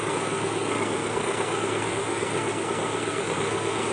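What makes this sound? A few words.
grinding mill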